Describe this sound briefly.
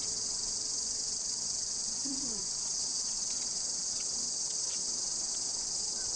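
Steady, high-pitched insect chorus, a continuous drone that never breaks.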